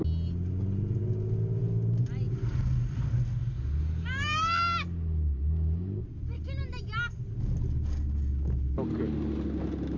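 Drift car's engine running at low revs, heard from inside the stripped cabin, with a high-pitched voice crying out twice, a longer arching cry about four seconds in and a shorter one around seven seconds.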